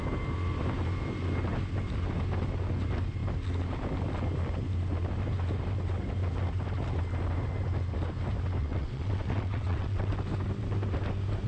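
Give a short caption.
15 hp outboard motor running flat out, pushing a small rigid-bottom inflatable dinghy at about 16 to 22 mph, with heavy wind on the microphone and water rushing past. Near 22 mph the motor is at its rev limiter.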